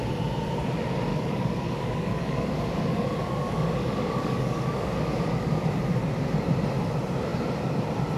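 Taiwan Railway EMU3000 electric multiple unit departing, its wheels rumbling and its traction motors whining in a single tone that rises slowly in pitch as the train accelerates out of an underground station.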